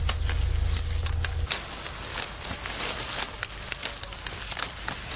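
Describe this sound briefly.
Tea shoots and leaves being snapped off the bushes by hand.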